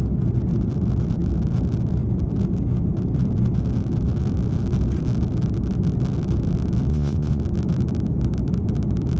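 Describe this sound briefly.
Steady low roar inside the cabin of an Airbus A330 in flight: its engines and the rush of air past the fuselage, heard from a window seat.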